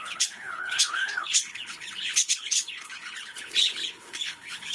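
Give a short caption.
A flock of budgerigars chattering: a continuous jumble of short chirps and warbling calls.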